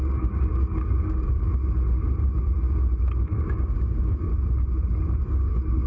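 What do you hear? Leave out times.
Wind rushing over the microphone of a camera mounted on a moving bicycle's handlebars, with steady road rumble from the tyres and occasional small knocks.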